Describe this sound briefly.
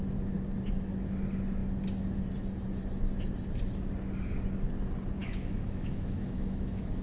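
Evening insects chirring steadily in the marsh.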